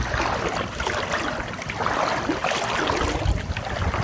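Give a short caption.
Floodwater sloshing and splashing in an uneven rhythm as someone wades through it, with a few louder splashes.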